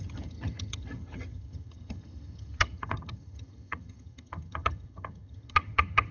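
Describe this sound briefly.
Plastic ice cube tray handled on a metal bench.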